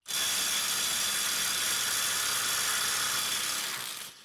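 Kobalt XTR 24-volt brushless impact driver hammering steadily on a bolt torqued to about 306 foot-pounds, trying to break it loose. The hammering tapers off and stops near the end.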